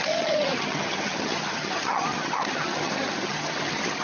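Busy lakeside beach ambience: a steady wash of shallow water and distant voices of people wading with dogs, with a short gliding call just after the start and a few brief distant calls about two seconds in.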